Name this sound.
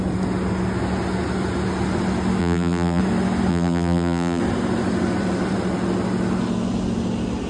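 tractor engine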